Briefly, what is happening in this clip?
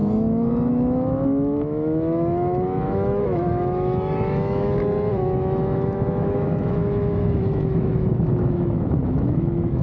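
Sport-bike engine heard from the rider's seat at speed, its pitch climbing under acceleration and falling as the bike slows, with brief sharp dips at gear changes, over steady wind rush.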